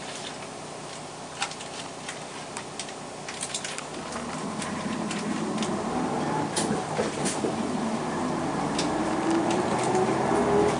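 Isuzu Erga city bus (PJ-LV234L1) heard from inside: its six-cylinder diesel idles at a stop, then pulls away about three and a half seconds in, louder, with the engine note rising as the bus accelerates.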